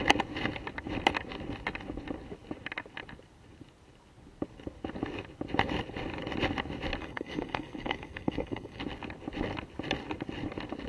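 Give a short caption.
Footsteps of a walker and a dog through dry fallen leaves.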